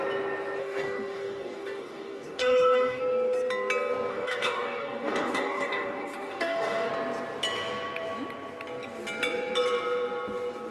Vlamingenstraat, Leuven, Belgien - Leuven - Kadoc - clinamem - sound installation
Inside the old cathedral - the sound of a sound installation by Celeste Boursier-Mougenot entitled "clinamen" - part of the soun art festival Hear/ Here in Leuven. The sounds of floating porcelan bowls triggering each other while swimming in a round pool surrounded by
visitors talking.
international sound scapes & art sounds